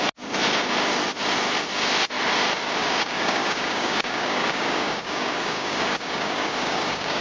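Steady hiss of tyre and road noise from a car driving along a paved road, with a brief dropout about half a second in.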